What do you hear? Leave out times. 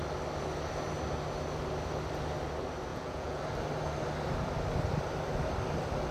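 Steady drone of a passenger train's onboard machinery.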